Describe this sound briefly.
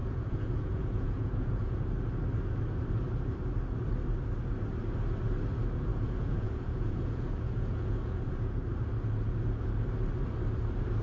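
Audi car driving at a steady speed: engine and road noise as an even, low rumble that holds without revving up or down.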